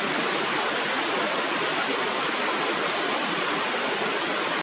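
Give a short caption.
Steady rushing of water spilling over a raised rubber weir as a small waterfall, with three momentary gaps in the sound.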